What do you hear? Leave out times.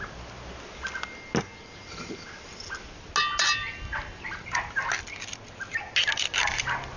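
Eggs knocked against the rim of a white enamel basin.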